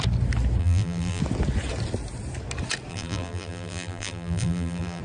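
Spinning reel handled while fishing: a sharp snap about three seconds in and another a little over a second later, with fainter ticks, over a steady low hum.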